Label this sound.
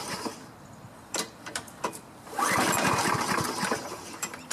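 lawn mower engine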